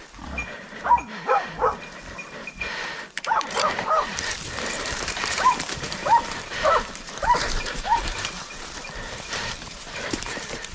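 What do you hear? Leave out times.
Hunting dogs barking and yelping in scattered bursts while a hunter pushes through dry brush, with twigs cracking and branches rustling.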